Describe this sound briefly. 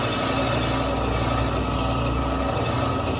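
Electric wheel sharpening machine running with a steady motor hum while a knife blade is worked on its wheels.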